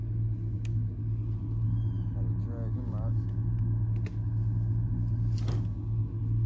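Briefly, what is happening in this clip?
Chevrolet Silverado pickup's engine running steadily at a low, even hum, its chain hitched to logs to drag them out. A few sharp clicks and knocks sound over it.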